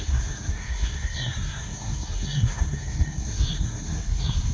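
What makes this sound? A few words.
rooster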